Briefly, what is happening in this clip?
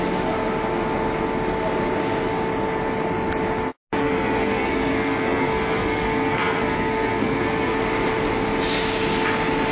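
Steady drone of a brick-machine hydraulic power unit running: electric motor-driven pumps with a constant whine, two steady tones about an octave apart.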